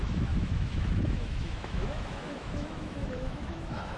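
Wind buffeting the microphone, a low rumble that is strongest in the first half and eases after about two seconds, with faint voices in the background.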